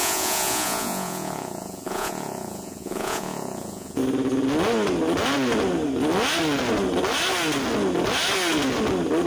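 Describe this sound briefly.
Sport motorcycles with SC Project aftermarket exhausts being revved in three short clips, with sharp rising and falling blips. First comes a red faired sport bike.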